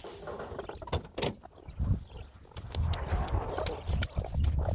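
Dry, dusty compost material being tossed and dumped onto a compost pile: rustling with scattered sharp knocks, two strong ones about a second in, over a low rumble. A chicken gives a short call near the end.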